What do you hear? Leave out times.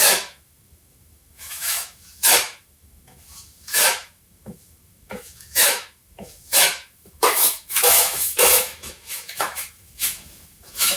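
Steel putty knife scraping filler on a wall and against the edge of a stainless steel mud pan.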